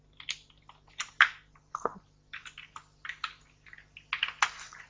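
Typing on a computer keyboard: irregular, light keystrokes, a few a second.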